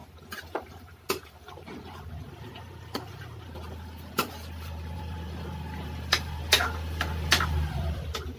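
A metal ladle stirs chicken curry in a wide aluminium pan, knocking and clinking irregularly against the pan, with a low steady hum beneath that grows louder through the middle.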